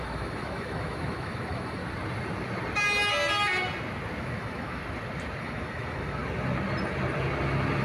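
Steady rumble of bus engines at a bus terminal, cut by a single loud horn blast lasting under a second about two and a half seconds in. Near the end, a bus engine's low drone grows louder as a bus moves close by.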